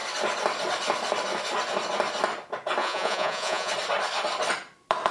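Metal AK muzzle brake rubbed back and forth across a flat file on a table: a continuous metal rasping in two long spells with a short break between, filing material off the brake so it can screw further onto the barrel. A couple of light clicks near the end.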